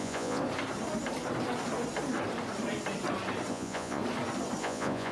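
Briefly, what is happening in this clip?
Condenser water churning and splashing in the open hot well as the air pump of a cross-compound steam mill engine discharges it, over the steady running of the engine.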